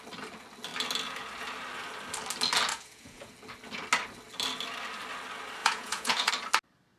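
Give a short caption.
LEGO Great Ball Contraption pump jack module running: its plastic mechanism turns while plastic balls clatter and rattle through it.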